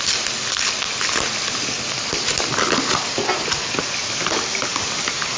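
Chicken breast pieces frying in oil in a pan: a steady sizzle with scattered crackles and pops.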